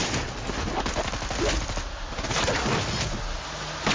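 Movie-trailer gunfight sound: a rapid burst of automatic gunfire at the start, then scattered single shots over a deep, steady low rumble.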